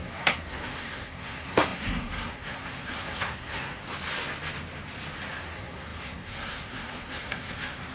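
Rustling of a disposable isolation gown and nitrile gloves as long-cuff gloves are pulled on over the gown cuffs. There are two sharp snaps, about half a second and one and a half seconds in.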